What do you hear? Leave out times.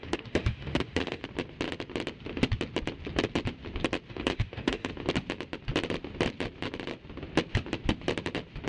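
Fireworks display.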